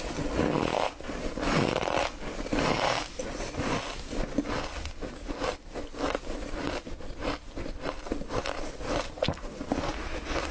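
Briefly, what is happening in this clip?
Freezer frost bitten and chewed close to the microphone: a dense, continuous run of crisp crunches and crackles as each spoonful of packed frost is crushed between the teeth.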